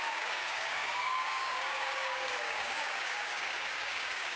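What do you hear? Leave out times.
Studio audience applauding and laughing, steady clapping with a few voices laughing over it.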